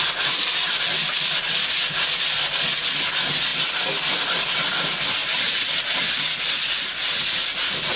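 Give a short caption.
Hand dry-sanding of cured filler on a canvas canoe hull with a sanding sponge.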